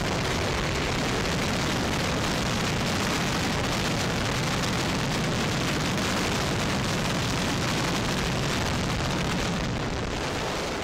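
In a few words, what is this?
fireworks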